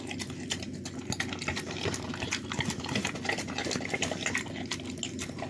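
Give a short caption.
A dog licking a plastic food tub clean: a dense, irregular run of wet tongue smacks and clicks against the plastic, over a steady low hum.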